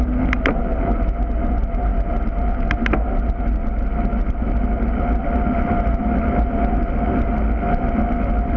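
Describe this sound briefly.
Steady wind rumble and road noise picked up by a camera on a moving bicycle rolling over asphalt, with a faint hum that slowly rises in pitch and three sharp clicks.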